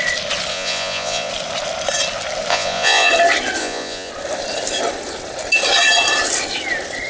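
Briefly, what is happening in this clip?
Food frying and sizzling in a steel pot while a spoon stirs it, scraping and clinking against the metal over and over.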